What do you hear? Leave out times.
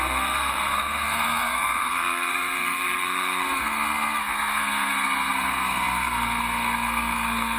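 Ducati Panigale V4 V4 engine pulling hard around a racetrack.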